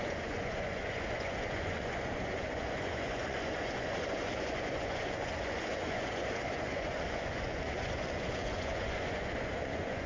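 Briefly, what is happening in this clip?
Small sea waves washing over a shallow rocky reef.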